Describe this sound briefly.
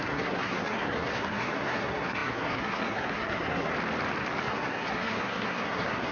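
Large theatre audience applauding steadily, a dense, even clapping that holds at one level throughout.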